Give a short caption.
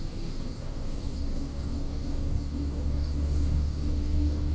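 City bus engine and road noise heard from inside the passenger cabin while the bus drives along, a steady drone with engine tones.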